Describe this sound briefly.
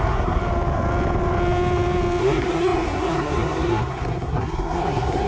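On-board sound of a 1000cc superbike engine held at high revs at race speed over a heavy rush of wind. Its pitch climbs slowly with a few small jumps and dips.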